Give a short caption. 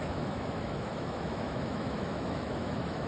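Steady rushing of a flowing river, an even wash of water noise.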